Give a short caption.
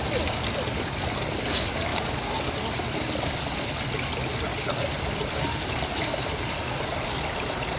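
Water trickling steadily in a stone basin where flower heads float. Faint voices sound in the background.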